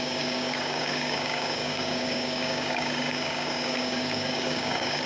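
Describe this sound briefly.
Electric motor driving a small screw oil press through a reduction gearbox, running steadily with a whine.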